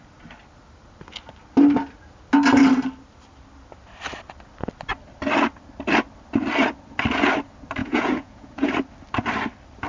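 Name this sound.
scraping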